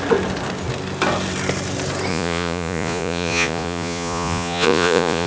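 Thick pork neck steaks sizzling as they are lifted off a gas grill's grate with metal tongs, with a few sharp clacks and knocks from the tongs and meat, the loudest just after four and a half seconds in.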